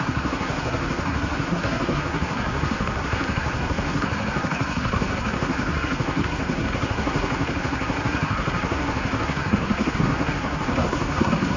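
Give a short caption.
Long-tail boat engine running steadily under way.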